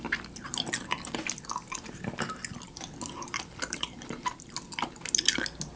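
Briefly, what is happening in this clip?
Close-miked eating sounds of yogurt mixed with honeycomb honey being chewed: wet, sticky chewing and lip smacks in many small irregular clicks.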